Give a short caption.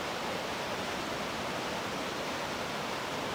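Steady rush of water from the Iguazú Falls, heard close to the falling water.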